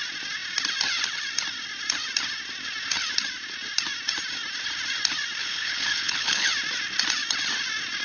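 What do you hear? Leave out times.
Battery-powered toy train motor whirring steadily, with frequent small clicks throughout.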